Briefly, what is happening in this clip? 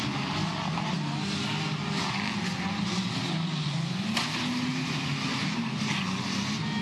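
Several banger-racing cars' engines revving up and down together as the cars push and ram each other, with scattered knocks of bodywork colliding.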